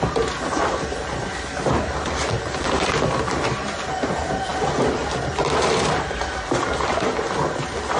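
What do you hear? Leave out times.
A blue plastic silage drum being scrubbed and turned by hand: irregular rubbing and scraping with scattered knocks.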